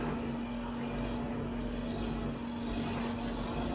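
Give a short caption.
Huddig 960C6 backhoe loader running steadily while its boom-mounted hydraulic brush cutter spins and mows grass and brush, a steady hum with scattered brief crackles of cut vegetation.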